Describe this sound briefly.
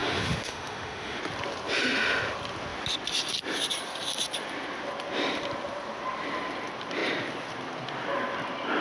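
Irregular footsteps and rustling as someone pushes on foot through forest undergrowth, leaf litter crackling and branches brushing past.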